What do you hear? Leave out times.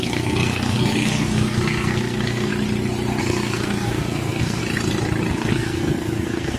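Waves surging and washing over seaside rocks, with wind on the microphone.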